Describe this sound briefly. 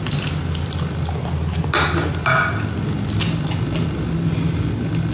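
Wooden chopsticks clicking against a ceramic plate as food is picked up, with chewing in between. There are several sharp clicks.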